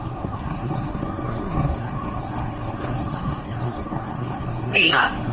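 A cricket chirping steadily, about four to five even chirps a second.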